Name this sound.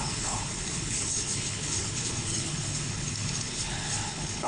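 frying flatbread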